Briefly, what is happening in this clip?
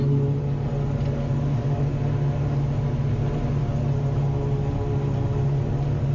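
John Deere 5830 self-propelled forage harvester running under load while chopping corn, heard from inside the cab: a steady drone of engine and chopper tones.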